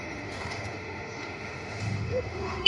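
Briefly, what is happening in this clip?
Children's high voices calling out.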